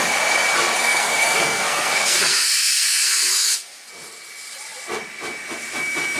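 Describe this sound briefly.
Steam locomotive Energie 507 hissing loudly as it vents steam from the drain cocks around its cylinders, with a steady high whistling tone running through the hiss.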